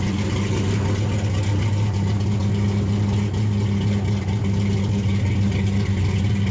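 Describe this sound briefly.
1968 Chevrolet Chevelle SS pro street car's engine idling steadily, loud and close.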